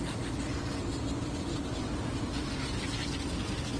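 Water hose spraying down the arm of a robotic milking machine: a steady hiss of spray over a constant low machine hum.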